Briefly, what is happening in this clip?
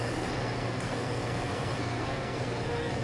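Loud, steady ship's engine-room machinery noise: a constant low drone with a hum, unchanging throughout.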